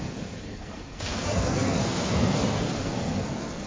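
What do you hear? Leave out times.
Small sea waves breaking on a pebble shore and washing back over the stones, coming in two swells.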